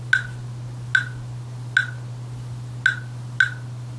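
Five sharp computer mouse clicks at irregular intervals, each with a brief high ring, over a steady low electrical hum.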